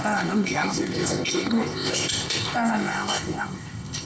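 Metal cutlery clinking against a ceramic dinner plate while someone eats, with two sharp clinks about two and a half seconds in.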